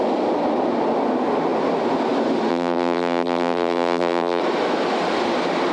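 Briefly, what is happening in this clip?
Steady rushing roar of wind and water in the Maelstrom boat ride's stormy-sea scene, unbroken and even in level throughout.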